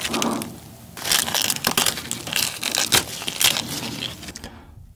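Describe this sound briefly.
Shell of a large cooked black tiger shrimp cracking and crunching as it is twisted and pulled apart by hand, the head tearing away from the body. The sound comes as runs of sharp cracks in two main bursts.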